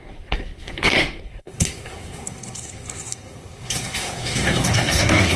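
A sharp plastic clatter about a second in as a kitten jumps inside a plastic laundry basket. From about four seconds a steady scratchy, scuffling noise follows.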